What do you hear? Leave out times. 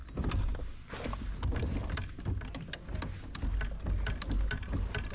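Pedal kayak's fin drive being pedaled.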